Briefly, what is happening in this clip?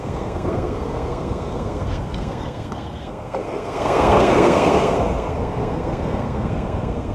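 Ocean surf breaking on a sand beach.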